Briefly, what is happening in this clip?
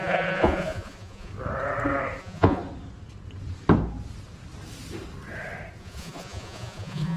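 Sheep bleating, about six separate calls spread through, with a few sharp knocks in between.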